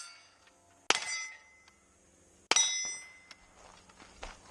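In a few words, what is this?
steel target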